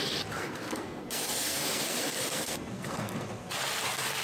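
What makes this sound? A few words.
wok sizzle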